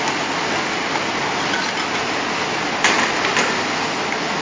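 Steady loud machine noise of a ventilation or air-conditioning unit, with two sharp clicks about three and three and a half seconds in.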